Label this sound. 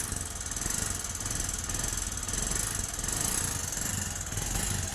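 motorcycle engine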